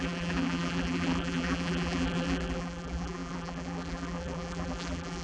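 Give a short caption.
Diesel engines of heavy construction machinery, a ready-mix concrete truck and excavators, running steadily.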